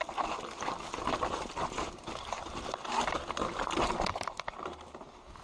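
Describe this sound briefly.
Mountain bike rattling and clattering over a rough dirt trail.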